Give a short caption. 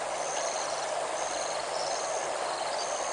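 Steady outdoor bush ambience of calling insects and frogs.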